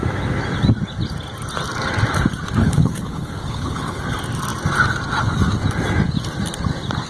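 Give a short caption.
A hooked alligator gar thrashing at the surface beside the boat.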